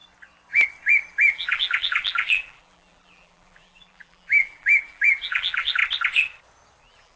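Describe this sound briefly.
A bird singing.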